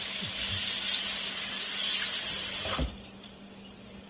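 Water running from a Moen single-handle kitchen faucet into the sink basin, then shut off with a brief knock about three seconds in.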